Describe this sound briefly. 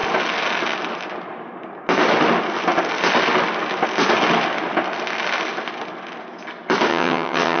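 A fireworks battery firing aerial shells in rapid succession: repeated sharp bangs over dense crackling.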